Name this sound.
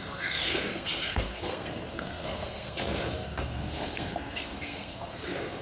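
insects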